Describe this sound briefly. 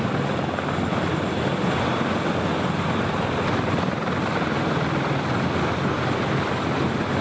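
Several CH-53E Super Stallion heavy-lift helicopters running on the ground with their rotors turning. A loud, steady, unbroken drone of rotor and turbine-engine noise, with a faint high whine over it.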